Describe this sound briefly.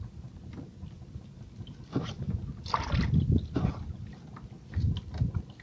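Water sloshing irregularly against a small boat's hull in several separate surges, with a few light knocks from fishing line being handled at the gunwale.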